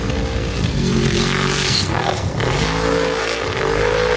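Formula Offroad race car's engine revving hard as the car climbs a steep gravel slope. The revs drop sharply twice, about a second in and again past the middle, then climb back up.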